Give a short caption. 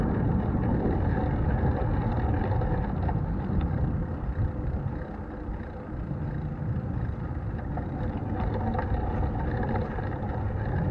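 Riding noise from a bicycle, picked up by an action camera clamped to the handlebar without its protective housing: a steady rumble of tyres and road vibration, with street traffic swelling and fading.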